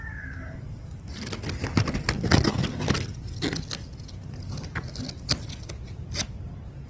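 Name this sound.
rooster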